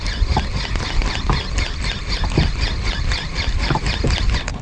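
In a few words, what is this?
fishing reel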